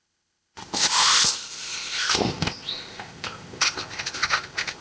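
Dead silence, then a short rush of noise and a run of light knocks, taps and rubs: a 3D-printed plastic pot being set down on a railing and handled as makeup brushes are put into it.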